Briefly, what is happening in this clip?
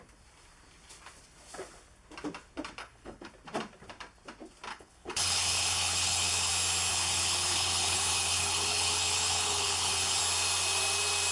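A few light clicks and taps.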